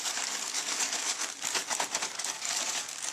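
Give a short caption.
Plastic bag of butter-coated bread cubes and spice mix being shaken hard: continuous crinkling of the plastic with the cubes tumbling and pattering inside.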